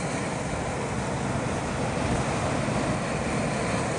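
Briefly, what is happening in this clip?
Steady, loud rushing noise with no distinct events.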